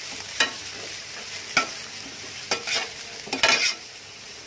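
Shredded cabbage and onions frying in a pan and being stirred with a spatula: a steady sizzle broken by several sharp scrapes of the spatula against the pan.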